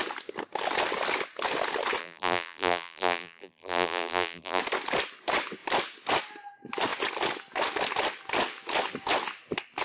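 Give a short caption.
A crowd of students applauding.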